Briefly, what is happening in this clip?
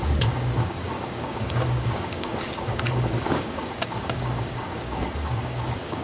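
Steady chirping of crickets, with scattered crackles and knocks as molten aluminium is poured into a lost-foam sand mould and the foam pattern burns off at the sprue.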